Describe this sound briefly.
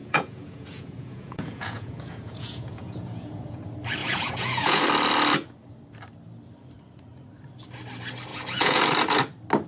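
Cordless drill driving screws into wooden step boards.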